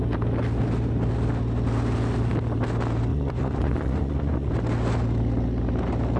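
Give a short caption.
Fishing boat's inboard engine running steadily underway, a constant low drone, with wind noise on the microphone and the rush of water along the hull.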